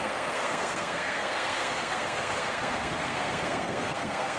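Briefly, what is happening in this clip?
Steady jet engine roar from a Boeing 737-800's CFM56-7B turbofans as the airliner rolls out along the runway after landing, slowly fading.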